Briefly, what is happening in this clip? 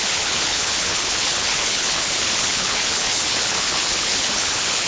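Loud, steady static hiss, like white noise, unchanging, with no other sound.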